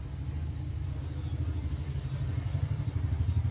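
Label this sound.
engine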